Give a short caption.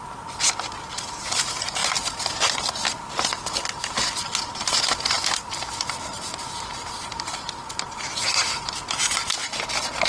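Origami paper rustling and crinkling as it is folded and shaped by hand, with frequent short crackles as flaps are opened and creases pressed.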